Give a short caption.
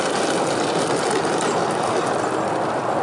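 Freewing Su-35 RC jet landing on a dirt runway.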